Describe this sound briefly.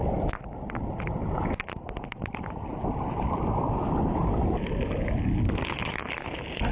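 Rushing waterfall whitewater heard from a camera tumbling through it and lodged in a rock crevice: a dense, muffled churning with little treble, broken by many sharp knocks as the camera strikes rock.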